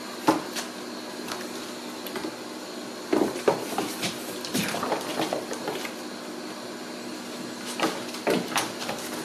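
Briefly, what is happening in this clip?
Ragdoll kittens at play, knocking and scraping against cardboard scratcher pads and a plastic toy on a tile floor.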